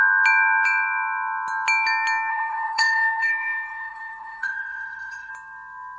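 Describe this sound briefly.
Wind chimes ringing: several clear notes struck at irregular moments, each ringing on and overlapping the next.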